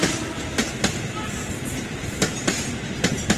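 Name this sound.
passenger train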